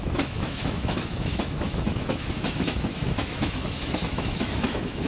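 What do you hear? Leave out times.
Awam Express passenger train running steadily, heard from on board, with the constant rumble of the coach and the clickety-clack of its wheels over rail joints.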